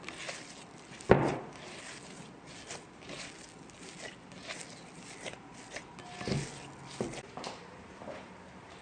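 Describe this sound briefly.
Hands splashing and swishing in water in a galvanized tin washtub, with drips and small knocks.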